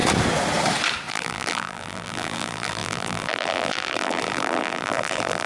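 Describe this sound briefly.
Skateboard sounds: urethane wheels rolling on pavement and several sharp clacks of the wooden deck striking the ground.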